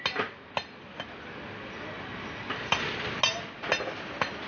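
Butcher's cleaver and knives making irregular sharp knocks and metallic clinks against meat and a wooden chopping block, with a gap of about a second and a half in the middle.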